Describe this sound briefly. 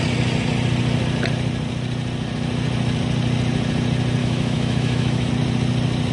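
Timbery M100 bandsaw mill's gas engine running steadily.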